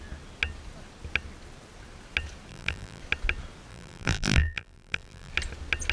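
Irregular sharp clicks and knocks, with one loud thump about four seconds in; no engine is running.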